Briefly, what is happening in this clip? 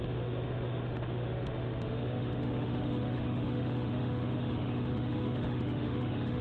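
Antonov An-2's nine-cylinder Shvetsov ASh-62 radial engine and propeller at takeoff power during the takeoff roll, heard loud from inside the cockpit.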